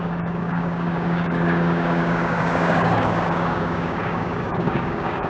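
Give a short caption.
Street traffic.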